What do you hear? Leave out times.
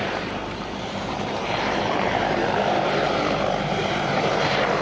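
Westland Whirlwind HAR.10 helicopter in flight.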